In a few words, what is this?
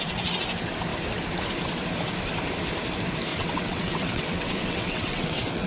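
outdoor ambience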